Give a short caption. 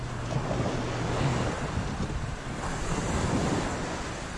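Wind on the microphone over small waves washing on the shore.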